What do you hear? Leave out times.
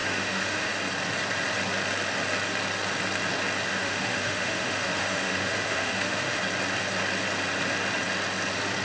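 Eudora Supernova 1002 front-loading washing machine in its main wash, its drum turning a large wet load.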